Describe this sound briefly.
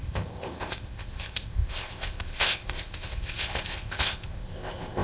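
Whole panch phoron spices and dried red chillies crackling and popping in hot ghee in a steel kadhai as they temper: scattered small crackles.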